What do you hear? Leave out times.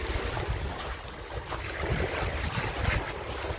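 Wind buffeting the microphone, with small waves washing onto the sand.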